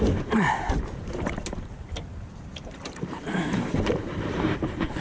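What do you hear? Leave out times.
Knocks, bumps and shuffling footsteps on the aluminum deck of a small fishing boat, with wind buffeting the microphone.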